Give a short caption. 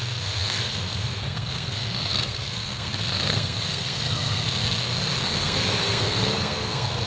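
Several demolition derby cars' engines running and revving together, rising and falling in pitch.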